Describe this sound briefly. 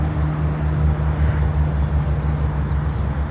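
A motor vehicle's engine running close by: a steady low hum that grows gradually louder.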